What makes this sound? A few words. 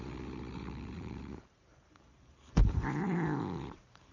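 cat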